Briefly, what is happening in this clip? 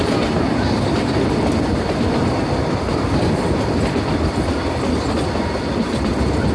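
Narrow-gauge toy train carriage running along the track, heard from on board: a steady rumble of wheels on rail, with continual irregular clatter and rattling.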